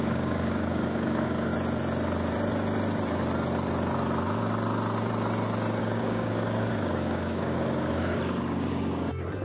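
Engine of a motorized wooden pirogue running steadily at speed, with water rushing and splashing along the hull. The sound drops away suddenly near the end, leaving a quieter, duller rumble.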